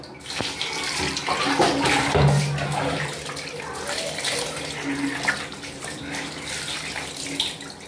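Water running and splashing as it is poured over a Persian kitten being bathed, with a few light knocks.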